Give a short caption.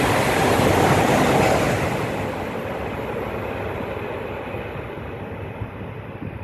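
E5 series Shinkansen train running past on the station's through track at speed.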